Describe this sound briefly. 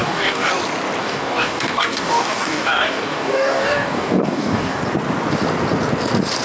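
Wind buffeting the microphone.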